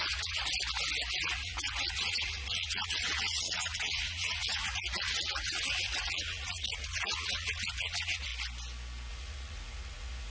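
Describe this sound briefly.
A lecturer's voice, badly distorted: thin and hissy, with most of its sound high up and its loudness rising and falling like continuous talk. A steady low hum runs under it.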